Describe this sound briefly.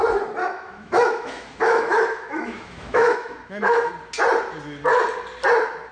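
Dogs barking in their kennels.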